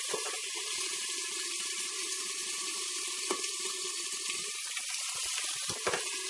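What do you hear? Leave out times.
Cubed mutton sizzling in hot peanut oil in a pressure cooker.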